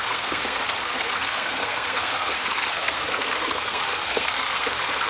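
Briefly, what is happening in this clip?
Water from a small rock spring trickling and splashing steadily down a rock face.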